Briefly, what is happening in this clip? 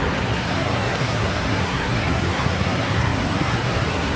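Water in a fountain running and splashing steadily: an even, unbroken rushing hiss.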